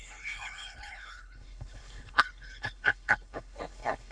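A wavering, squealing high-pitched sound for about a second, then a man laughing in quick short bursts, about four a second.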